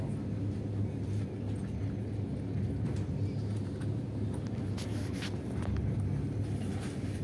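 Kenyan SGR passenger train heard from inside the carriage, running with a steady low rumble as it nears a station stop. A few faint clicks run through it, and a brief sharper knock comes about five and a half seconds in.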